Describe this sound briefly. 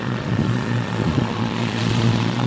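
Distant GE Gevo diesel locomotives (ES44AC and ET44AC, GEVO-12 engines) working a heavy freight train toward the listener: a steady low drone of the engines, with wind noise on the microphone.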